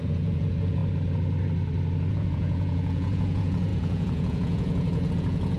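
Chevrolet Monte Carlo's engine idling loudly and steadily.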